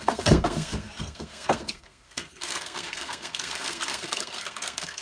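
Thin plastic bag rustling and crinkling around a heavy PTZ dome camera as it is lifted and turned in the hands. There is a heavy thump about half a second in, a lighter knock just under two seconds in, and then a few seconds of continuous crackling.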